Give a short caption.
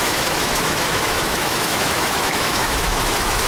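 Heavy rain falling steadily in a dense, even hiss, with a few louder single drops that tick out now and then.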